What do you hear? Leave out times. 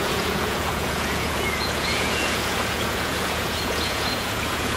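Steady rush of wind and tyre noise on a helmet-mounted microphone while riding a bicycle.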